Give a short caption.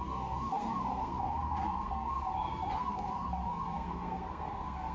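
A continuous warbling high tone that wavers up and down in pitch, over a steady low hum.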